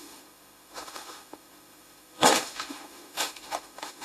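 Cardboard food box being handled, with one sharp snap about halfway through as its press-to-open tab is pushed in, followed by a few fainter clicks and rustles of the card.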